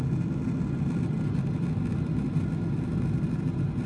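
In-flight cabin noise of an airliner: a steady low rumble of engine and airflow noise heard from inside the cabin.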